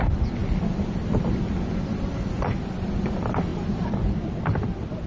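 A few scattered light clicks and knocks over near quiet, the sharpest a little under two and a half seconds in.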